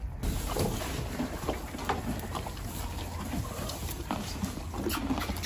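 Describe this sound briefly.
Horses in a barn stall with loose hay: faint snuffling, rustling and small clicks.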